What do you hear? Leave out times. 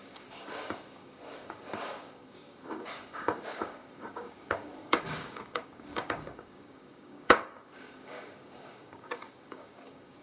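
Hands handling a clear plastic phone box and its cardboard sleeve: taps, scrapes and rustles.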